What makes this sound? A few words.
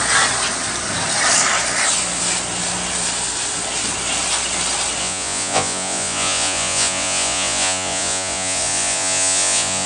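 pressure washer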